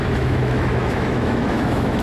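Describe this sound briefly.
Busan Metro subway train running on the rails.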